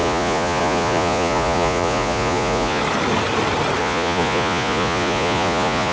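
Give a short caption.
A small stream of water running over rocks: a steady, even rushing that begins a moment in and goes on unchanged.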